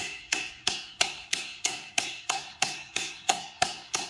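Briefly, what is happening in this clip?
Hammer striking a metal driver to press the timing gear onto a big-block Chevy crankshaft snout.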